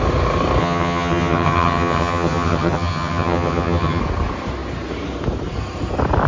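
Low steady rumble of a moving scooter's engine and road noise, with wind rushing over the microphone while riding.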